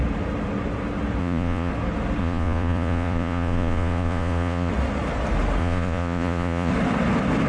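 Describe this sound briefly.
Automatic car wash machine running, heard from inside the car: a low mechanical rumble.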